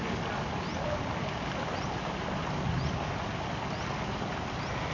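Steady rushing water noise with no break. A faint short high chirp repeats a little more often than once a second.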